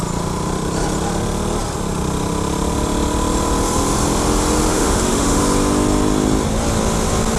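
KTM RC 200's single-cylinder engine running under load as the bike rides, its pitch climbing steadily, with brief dips about one and a half and six and a half seconds in.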